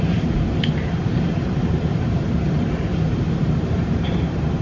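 A steady low hum of background noise, with a faint tap or two as small items are handled.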